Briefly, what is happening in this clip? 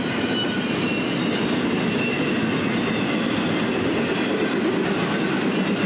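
Intermodal freight train's well cars rolling past close by, a steady loud rumble and clatter of steel wheels on rail, with a faint high wheel squeal running through it.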